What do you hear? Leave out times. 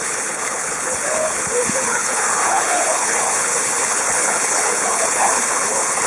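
Geyser fountain's water jets spraying and splashing back into the rock basin.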